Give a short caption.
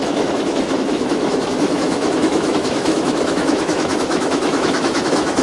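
Steam train running at speed, its wheels clattering on the rails under a steady rush of noise.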